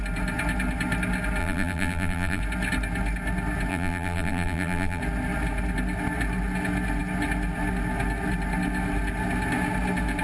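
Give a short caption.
John Deere 850J crawler dozer's diesel engine running steadily under load while the blade pushes dirt, heard close up from the machine itself.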